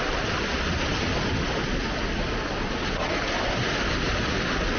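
Steady wash of surf and wind on the microphone, with no distinct events.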